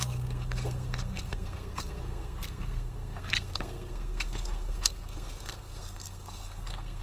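Eating rice and black chana curry by hand: fingers mixing rice on a plate, and chewing with many small scattered clicks. A steady low hum runs underneath.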